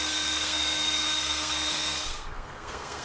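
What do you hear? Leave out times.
Ryobi cordless drill drilling 1/8-inch holes into the truck's sheet-metal roof and driving self-tapping screws, in several runs. Two longer runs hold a steady whine.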